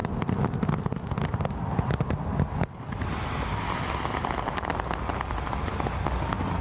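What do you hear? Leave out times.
Aerial fireworks going off: a rapid, irregular run of bangs and crackles over a low rumble.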